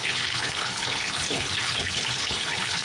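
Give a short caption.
Fish pieces shallow-frying in hot oil in a pan: a steady, even sizzle.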